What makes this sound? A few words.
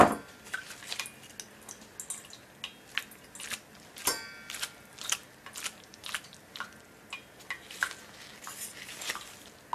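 liquid pouring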